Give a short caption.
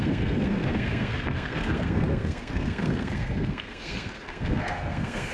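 A mountain bike riding a dirt singletrack, its tyres rolling over dirt under heavy wind buffeting on the microphone. Scattered short clicks are heard throughout.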